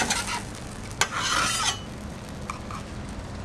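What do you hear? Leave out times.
Egg-and-pepperoni slabs frying on a flat-top griddle, sizzling steadily, while metal spatulas click and scrape against the griddle as the slabs are lifted and moved.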